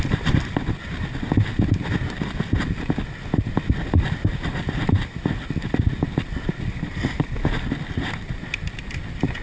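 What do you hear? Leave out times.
Mountain bike riding fast over a rough dirt singletrack, heard from a camera on the rider: a continuous rattle and clatter of the bike and tyres over bumps, with irregular sharp knocks and several louder clusters of jolts.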